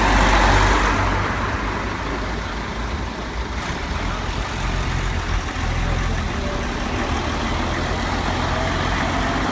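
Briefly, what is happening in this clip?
Road traffic: motor vehicles passing close by, engine rumble and tyre noise rising as each goes past.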